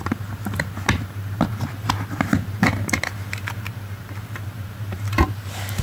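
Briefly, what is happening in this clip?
Irregular small clicks and light knocks of an opened power bank being handled: its circuit board, pouch lithium battery and black plastic case shifted and pressed together by hand.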